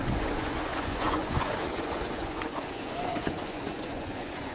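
Mountain bike rolling fast over a gravel road: steady tyre crunch with small rattles and knocks from stones and the bike, under rumbling wind noise on the microphone.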